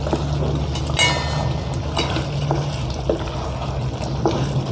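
Wooden spoon stirring thick mutton curry in a pot: wet squelching and scraping with a few light knocks, and one sharper ringing knock about a second in. A steady low hum runs underneath.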